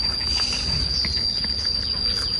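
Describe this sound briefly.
Outdoor ambience: a steady high-pitched insect drone, with faint scattered chirps and small clicks.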